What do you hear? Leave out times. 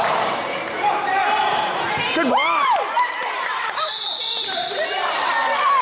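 Basketball game sounds on a hardwood gym floor: a ball bouncing and players running, with many overlapping voices of players and spectators calling out.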